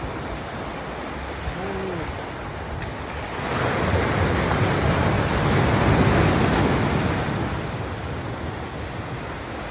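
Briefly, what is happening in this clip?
Ocean surf washing on the shore: a steady wash.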